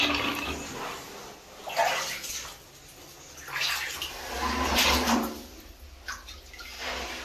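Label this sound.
water splashing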